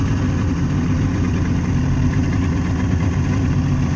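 Outboard motor running steadily at low trolling speed, an even low engine hum.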